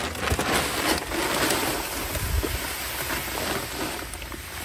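Grass seed pouring from a bag into a broadcast spreader's hopper, a steady rain-like hiss that eases off near the end.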